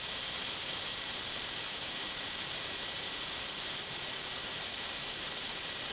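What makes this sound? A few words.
CNC router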